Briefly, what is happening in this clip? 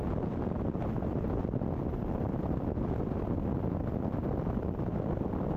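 Steady wind rushing over a microphone mounted outside on a car's roof at highway speed, a low, even rumble of wind buffeting mixed with road noise.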